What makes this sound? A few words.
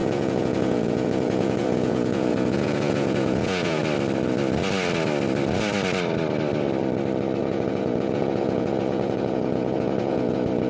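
chainsaw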